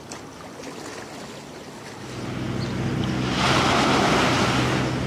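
Small lake waves washing onto the shore in wind, with a loud rush as a wave breaks a little after halfway in. A low steady drone comes in about one and a half seconds in and runs underneath.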